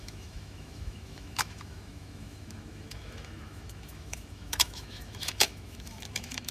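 Small sharp metallic clicks and clinks of a Soligor 50 mm f1.9 lens being fitted onto the lens mount of a Miranda Automex III camera body. A few isolated clicks, the loudest around four and a half and five and a half seconds in.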